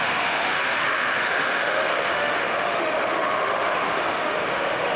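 Business jet's engines running, a steady rushing jet noise that swells over the first couple of seconds and then slowly fades as the jet moves away down the runway.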